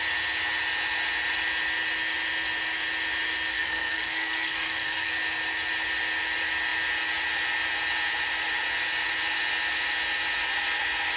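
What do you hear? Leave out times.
Small handheld craft hot air gun running steadily, a high fan whine with several steady tones, used to dry watered-down acrylic paint.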